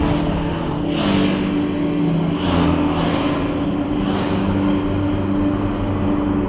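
Touring motorcycles passing by one after another, each engine swelling as it goes past, about three passes a second and a half apart.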